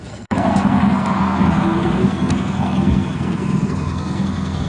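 Motor vehicle engine running steadily, with road noise, starting abruptly after a short gap about half a second in.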